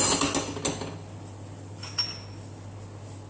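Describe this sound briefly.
Metal gas-stove burner parts clinking and clattering as they are handled and set back onto the burners, in several separate bursts.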